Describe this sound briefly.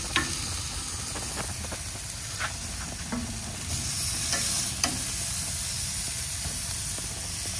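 Food sizzling as it cooks, a steady hiss, with scattered sharp clicks of a cooking utensil as the food is stirred.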